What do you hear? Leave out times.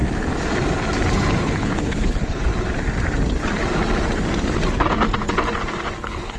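Mountain bike ridden fast down a dirt trail, heard through a bike- or body-mounted action camera: steady wind rumble on the microphone, with tyre noise and frequent short rattles and knocks over bumps.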